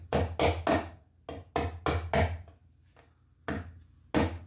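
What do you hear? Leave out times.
Claw hammer tapping a small nail-in thermostat-wire clip into a wooden post. About twenty quick, sharp blows come in bursts of three or four.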